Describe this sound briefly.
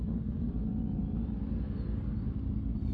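ATV engine running steadily with a low drone.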